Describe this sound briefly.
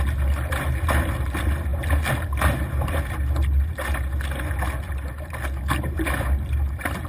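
Laser dinghy's hull driving through choppy water: a steady rush of water and spray slapping at the bow, with wind buffeting the deck-mounted camera's microphone.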